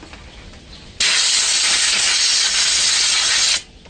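Compressed-air blow gun blasting a steady loud hiss for about two and a half seconds, starting about a second in and cutting off suddenly, blowing off throttle-body parts freshly washed with petrol and carburettor cleaner.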